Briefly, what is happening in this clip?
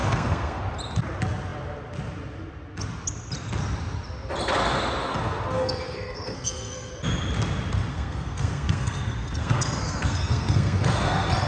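Basketballs bouncing on a hardwood gym floor, with players' voices and short squeaks.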